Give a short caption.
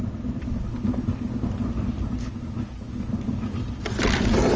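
An engine idling steadily.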